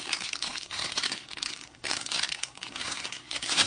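Plastic packaging crinkling and rustling as hands work a bicycle shift lever out of its plastic bag over bubble wrap. It comes in irregular bursts, with a short lull about halfway and the loudest rustles near the end.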